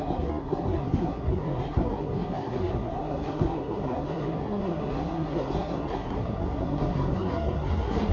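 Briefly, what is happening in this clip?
R62A subway train running along the track, heard from on board: a steady rumble of wheels on rail, with occasional clacks over rail joints.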